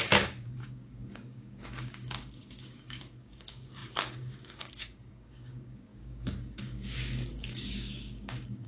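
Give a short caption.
Small plastic bag of diamond-painting drills crinkling as it is handled and snipped open with small scissors, with scattered light clicks and taps of plastic storage containers.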